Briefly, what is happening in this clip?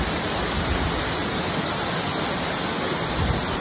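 Muddy floodwater from a cloudburst rushing and cascading down a rocky gully, a steady rush of water.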